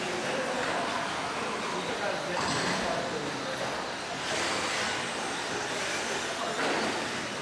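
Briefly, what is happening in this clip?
Radio-controlled short-course trucks racing on a dirt track: a steady din of motor whine and tyre noise, with brief high whines that rise and fall as trucks accelerate and brake.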